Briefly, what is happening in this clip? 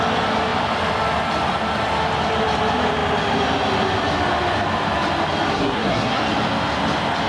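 Arena crowd cheering and roaring steadily after a home goal.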